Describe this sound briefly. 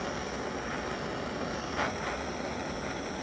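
Handheld butane torch burning with a steady hissing flame while it heats activated charcoal in a glass test tube.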